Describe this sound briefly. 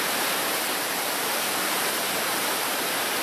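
Fast whitewater rapids on the Niagara River rushing past the bank: a loud, steady wash of water noise that never lets up.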